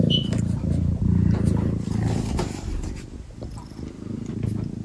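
Tabby-and-white kitten purring, a low rumble pulsing with its breathing; it weakens after about three seconds and picks up again near the end.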